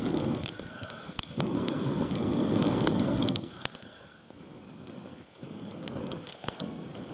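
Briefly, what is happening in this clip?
A small twig kindling fire crackling and popping while someone blows long breaths onto it to get it going.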